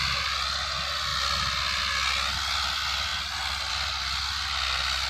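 Massey Ferguson 185 tractor's four-cylinder diesel engine running steadily while it drives a rotary tiller through the soil: an even low drone with a hiss over it.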